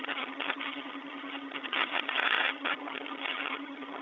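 Open space-to-ground radio channel from a spacewalk: a steady hiss with a low hum, and a louder rush of noise about two seconds in.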